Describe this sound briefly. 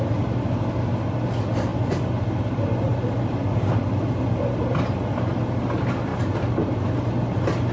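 Beef and onions simmering in broth in a pan, with irregular small pops and a few louder ones over a steady low hum.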